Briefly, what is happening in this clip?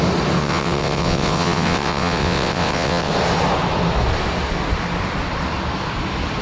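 Airbus A319-111 taxiing with its CFM56 turbofan engines at idle.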